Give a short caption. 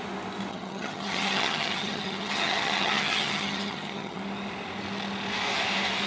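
Outdoor background noise.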